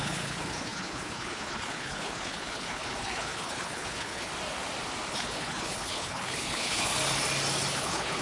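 Steady road traffic noise from cars on a busy city street, with an engine hum growing a little louder about two-thirds of the way in.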